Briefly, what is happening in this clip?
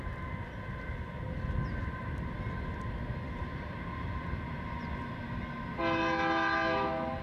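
Train horn sounding four blasts, long, long, short, long, over the steady low rumble of the train.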